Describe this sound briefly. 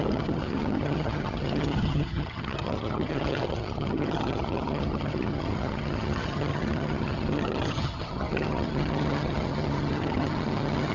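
Mountain bike ridden fast down a leaf-covered forest trail: a steady rush of wind on the microphone with tyre noise over leaves and dirt, broken by repeated knocks and rattles as the bike goes over bumps.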